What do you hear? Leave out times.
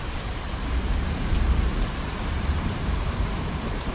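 Steady rain falling.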